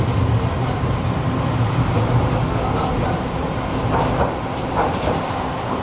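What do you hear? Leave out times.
Tram running along the track: a steady low rumble and motor hum.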